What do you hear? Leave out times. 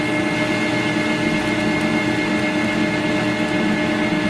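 Victor metal lathe running with a carbide insert tool taking a facing cut on a block held in a four-jaw chuck: a steady machine whine and hum.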